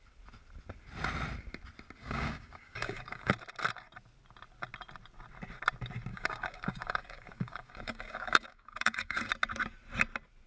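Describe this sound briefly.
Irregular knocks, clicks and scraping of someone moving about inside a plastic portable toilet cabin, handling the toilet paper and the camera.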